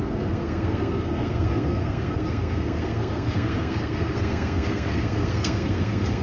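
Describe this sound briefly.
Steady low rumble of supermarket background noise, with a faint steady hum above it and two light clicks.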